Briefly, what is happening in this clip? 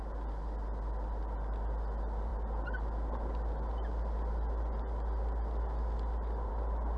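Car driving at about 50 km/h, heard from a dashcam inside the cabin.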